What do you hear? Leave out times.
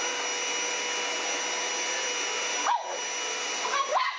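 Upright vacuum cleaner running on carpet, a steady motor whine.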